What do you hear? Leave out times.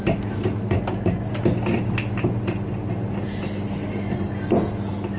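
Small metallic clicks and scrapes of a twin-blade (Ah-So) cork puller being worked down between an old cork and the glass bottle neck.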